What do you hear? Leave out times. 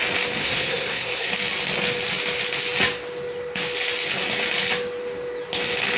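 Stick (arc) welding on scrap steel.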